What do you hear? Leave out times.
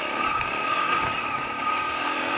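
Dirt bike engine running under way.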